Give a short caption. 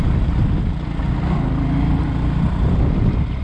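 Bajaj Avenger 220 motorcycle being ridden: its single-cylinder engine runs under wind rush on the microphone as a steady low rumble.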